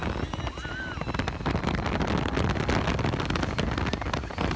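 Rushing wind buffeting the microphone over the steady rumble of a Test Track ride vehicle running at high speed on the outdoor loop.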